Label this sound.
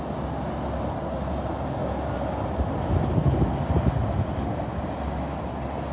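boat engine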